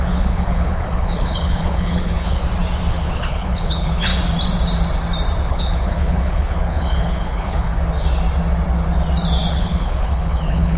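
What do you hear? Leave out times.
Outdoor ambience of many small birds chirping and whistling in short calls throughout, over a steady low rumble.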